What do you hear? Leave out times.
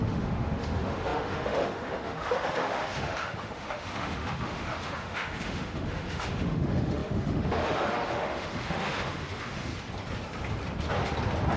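Building demolition work: heavy machinery running, with irregular surges of crunching and scraping debris.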